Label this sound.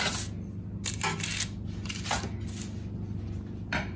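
spoon and pan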